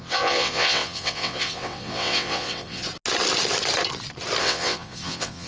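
A basketful of crabs tipped into a large aluminium pot: their hard shells clatter and clink against the metal and against each other, in a dense rattle that thins to scattered clicks near the end.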